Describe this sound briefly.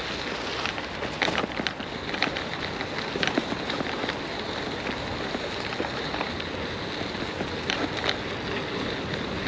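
Rain falling: a steady hiss with scattered sharp ticks of drops, some coming in quick clusters.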